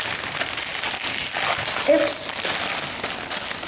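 Foil Pop-Tarts wrapper crinkling and crackling as it is handled, a steady run of fine crackles.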